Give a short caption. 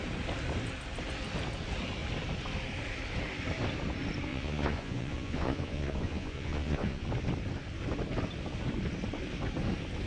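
Wind buffeting the microphone of a GoPro Hero 7 on a moving bicycle: a loud, steady rushing rumble.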